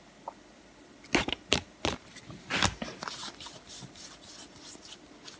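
Pokémon trading cards being handled and slid against one another as a stack is sorted through: a few sharp card flicks from about one and a half seconds in, then softer rustling.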